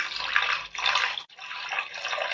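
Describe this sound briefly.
Water poured from a small stainless steel vessel into a pressure cooker pot holding corn cobs, splashing steadily.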